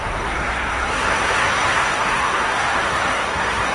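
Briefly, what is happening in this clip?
Road traffic noise: a continuous wash of passing cars.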